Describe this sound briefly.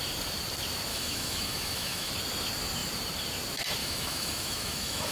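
A faint, steady high-pitched drone of insects, with a few short clatters and rustles from handling wet laundry and clothes hangers: about five brief knocks spread through.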